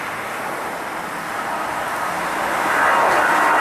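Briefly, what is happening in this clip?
Twin CFM56-5B turbofans of a US Airways Airbus A319-112 at takeoff thrust during the initial climb-out.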